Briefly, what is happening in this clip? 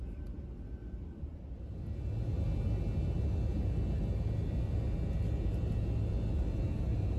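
Jet airliner engines heard from inside the cabin during takeoff.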